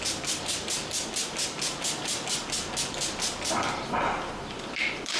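Fine-mist pump bottle of makeup setting spray (Absolute New York Spritz to Fix) being pumped rapidly, about five or six quick sprays a second, stopping a little before three and a half seconds in. Two separate short sprays follow near the end.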